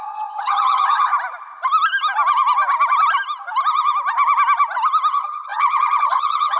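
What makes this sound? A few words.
bird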